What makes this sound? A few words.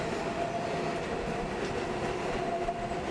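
subway train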